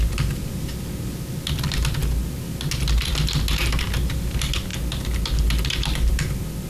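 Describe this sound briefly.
Typing on a computer keyboard: irregular runs of key clicks.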